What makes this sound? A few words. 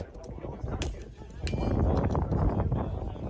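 rifle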